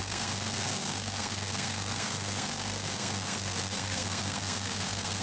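A de Havilland Mosquito's two piston engines running steadily on the ground, propellers turning, giving a deep drone with a slow pulsing beat.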